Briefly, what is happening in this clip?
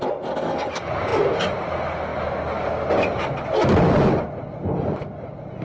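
Wheel loader's diesel engine running as its bucket pushes a large block of lava stone over the gravel quarry floor, with rock scraping and grinding and a few knocks.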